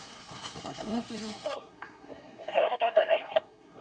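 Men shouting in a chaotic commotion. A noisy haze runs under the voices for the first couple of seconds, then one loud shout comes about three seconds in.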